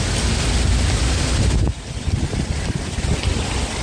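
Wind buffeting the camera's microphone: a loud, uneven low rumble with hiss, the hiss dropping away about two seconds in while gusty low rumbling goes on.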